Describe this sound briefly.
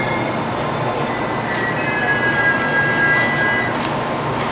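A JR Kyushu 813-series electric train rolling slowly into a station under braking: a steady running rumble with thin, high squeals from the wheels on the rails.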